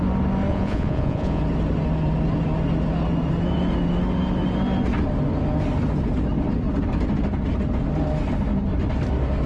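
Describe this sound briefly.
Subaru Impreza N11 rally car's turbocharged flat-four, heard from inside the cabin, driven hard through the gears on a snow stage. The revs climb and drop again at each gearchange.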